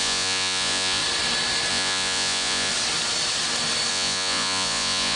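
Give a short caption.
Five-axis CNC machine running a cut: a steady machining noise with several steady whining tones over a hiss.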